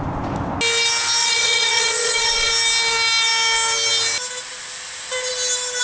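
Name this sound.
rotary tool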